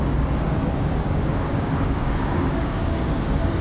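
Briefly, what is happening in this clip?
Road traffic: cars driving past, a steady low rumble.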